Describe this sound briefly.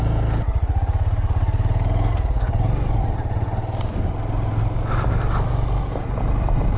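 Small motorcycle engine running steadily with a deep, even rumble as the bike is ridden slowly along a lane and onto a gravel track.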